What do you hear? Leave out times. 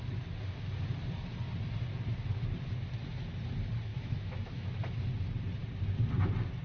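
Heavy rain on a car's windscreen and roof heard from inside the moving car, over a steady low rumble of tyres on the wet road.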